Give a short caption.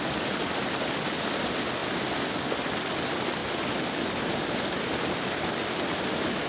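Dense school of common carp spawning in shallow water, thrashing at the surface: a continuous mass of splashing and churning water.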